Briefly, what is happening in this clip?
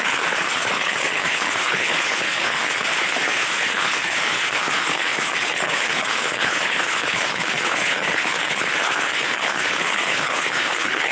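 Heavy rain falling steadily on the flooded pond's water and the wet ground: an even, unbroken hiss.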